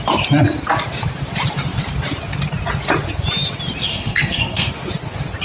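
Elephants feeding on bananas, their trunks rummaging in a plastic crate and on a concrete floor: scattered soft rustles and knocks, with a sharper click about four and a half seconds in.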